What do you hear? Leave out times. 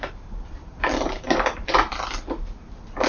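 Handling sounds of a plastic welding helmet being fitted to a powered-respirator headpiece: scattered clicks and knocks from the helmet and its mounting bracket, with a few short scraping rustles.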